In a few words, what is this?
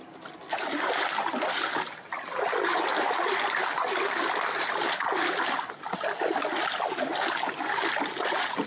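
water splashing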